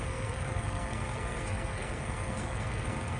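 Steady, low background hiss with a faint hum: room tone, with no distinct handling sounds.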